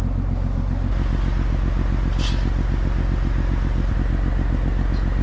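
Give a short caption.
A machine running loud and steady, with a low hum and a rapid, even pulse.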